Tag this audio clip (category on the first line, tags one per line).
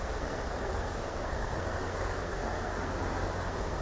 Soundscapes > Nature
field-recording
meadow
phenological-recording
soundscape